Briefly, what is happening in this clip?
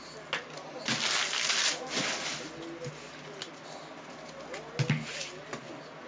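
Foil card-pack wrappers and plastic card sleeves crinkling as trading cards are handled, in two stretches.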